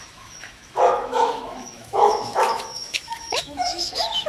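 Dogs barking, with a couple of loud barks about a second and two seconds in, then high-pitched whines and yips near the end as they crowd round a person in an excited greeting.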